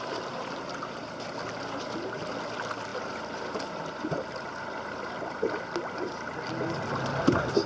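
Sea water rushing and splashing steadily along the side of the boat, with small scattered splashes; a low hum joins about six and a half seconds in.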